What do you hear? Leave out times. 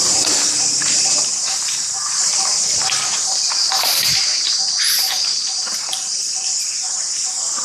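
Steady high-pitched buzz of an insect chorus.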